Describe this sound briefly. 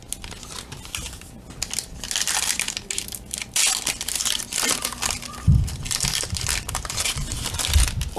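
Foil trading card pack wrappers crinkling and tearing as they are ripped open by hand and the cards pulled out, in irregular bursts of rustling with short pauses between.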